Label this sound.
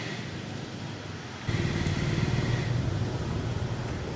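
firework fuse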